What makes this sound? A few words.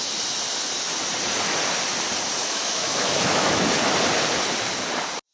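ocean waves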